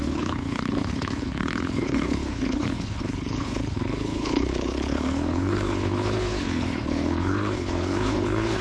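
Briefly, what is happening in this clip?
Dual-sport motorcycle's 400 cc single-cylinder four-stroke engine running under way on a dirt trail. Its engine speed rises and falls repeatedly as the throttle is worked.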